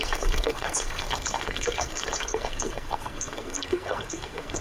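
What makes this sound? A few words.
pouring water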